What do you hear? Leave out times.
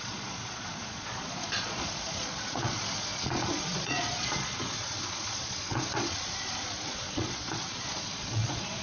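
Crushed green pigeon peas scraped from a bowl into a pan of frying masala gravy.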